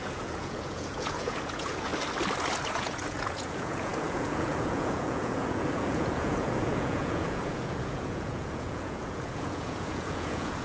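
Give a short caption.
Ocean waves breaking on a shore.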